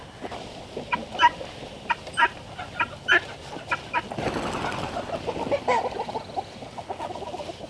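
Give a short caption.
Poultry clucking in short, sharp calls repeated through the first two thirds of the stretch.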